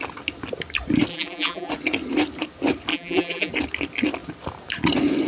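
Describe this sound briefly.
Close-up chewing of a crunchy pickled cucumber, with many short, irregular crunches and wet mouth sounds.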